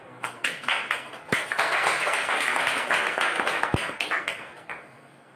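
Audience applauding. Scattered claps begin about half a second in, fill out into steady applause, then thin out and stop about four and a half seconds in.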